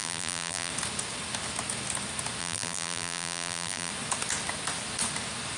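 Typing on a computer keyboard: soft, irregular key clicks, with a few louder clicks about four to four and a half seconds in.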